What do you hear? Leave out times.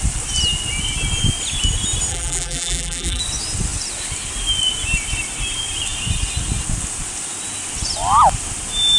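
Outdoor nature ambience with short bird chirps and calls over a low rumble.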